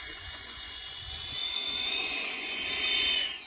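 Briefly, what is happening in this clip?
The 80 mm electric ducted fan of a Freewing Avanti S model jet whines steadily as the jet taxis. The whine rises in pitch, breaks off and comes back louder.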